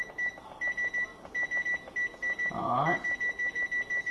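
Electric range's control panel beeping with each key press as the oven timer is set: short, high beeps in quick runs of about three or four a second. A brief voice sound comes about three seconds in.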